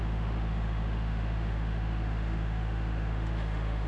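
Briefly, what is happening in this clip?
Woodland Mills HM130Max portable band sawmill's gas engine running steadily while sawing a log.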